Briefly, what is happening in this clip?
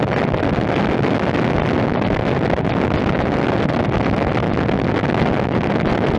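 Steady wind rush on the microphone of a Royal Enfield Meteor 350 motorcycle moving at road speed, with the bike's running and road noise blended in as an even, unbroken roar.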